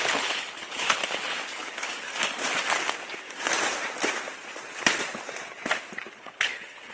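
Footsteps pushing through dense forest undergrowth: leaves and brush rustling against legs and clothing, with many dry twigs snapping underfoot and a sharper snap about four and a half seconds in.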